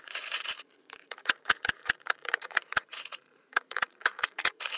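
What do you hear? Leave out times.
Lipstick and lip gloss cases clicking and clattering against each other and against a plastic grid organizer as they are dropped into its cells, a rapid irregular run of small sharp clicks and knocks.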